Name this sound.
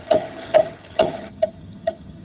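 clock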